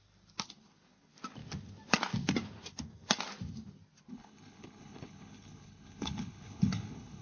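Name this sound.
badminton rally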